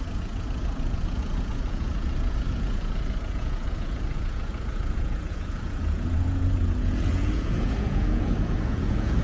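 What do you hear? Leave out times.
City street traffic: a steady rumble of cars passing on the road.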